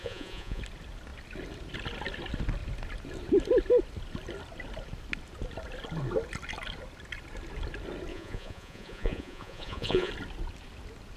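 Muffled underwater sound of water moving past the camera as a swimmer kicks with fins, with short gurgling bubble blips; three quick louder blips come about three seconds in and another cluster shortly before the end.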